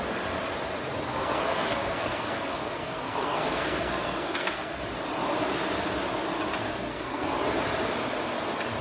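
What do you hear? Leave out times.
Fan flywheel of an air-resistance rowing machine spinning.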